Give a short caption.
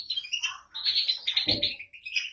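European goldfinch twittering in quick bursts of short, high chirps and trills. Several sharp knocks are mixed in.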